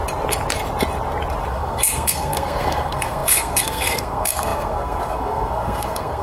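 A series of sharp clicks and clinks from the metal screw lid of a glass mason jar being gripped and twisted, loudest in the first half, over a steady low background hum.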